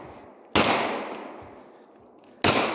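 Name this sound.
pistol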